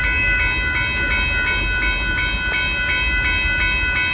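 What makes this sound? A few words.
crossing bell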